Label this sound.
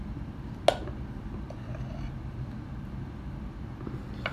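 spoon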